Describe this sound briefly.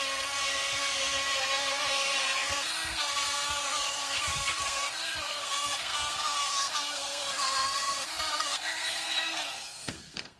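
Corded rotary tool with a buffing wheel spinning against the wooden plane handle, buffing the bare wood: a steady high whine whose pitch wavers slightly.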